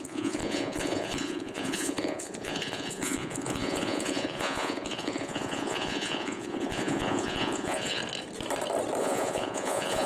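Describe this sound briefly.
Several glass marbles rolling along grooved wooden marble-run tracks.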